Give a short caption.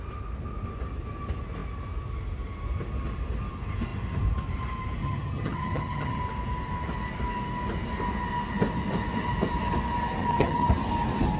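An R68 subway train approaching and rolling past, its sound growing steadily louder.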